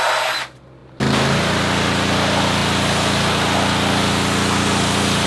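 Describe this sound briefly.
A stiff brush scrubbing a foam-covered rubber floor mat, an uneven scratchy sound.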